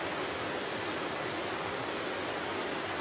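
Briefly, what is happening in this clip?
Forest waterfall, several cascades falling over rock ledges into a pool, rushing steadily.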